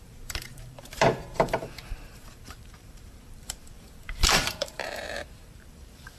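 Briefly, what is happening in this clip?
Scattered clicks and knocks of metal parts and tools being handled while a motorcycle's rear brake master cylinder is worked free by hand.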